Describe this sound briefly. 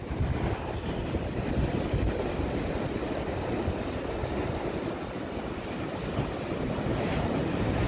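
Baltic Sea surf.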